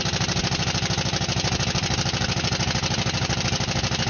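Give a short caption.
Impact wrench hammering as it undoes bolts in a Caterpillar 3406B cylinder head.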